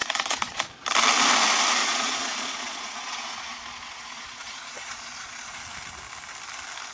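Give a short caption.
Dry beans poured in a stream from a plastic basin held high into a plastic bucket, a way of winnowing them clean.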